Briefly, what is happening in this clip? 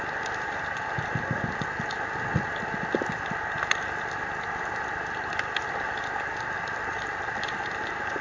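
Underwater coral reef ambience: a steady hiss sprinkled with irregular sharp clicks and crackles, the typical crackle of snapping shrimp.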